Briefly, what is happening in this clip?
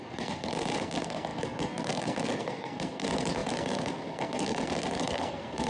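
Aerial fireworks display going off: a dense, near-continuous run of bangs and crackling from bursting shells, easing briefly a few times.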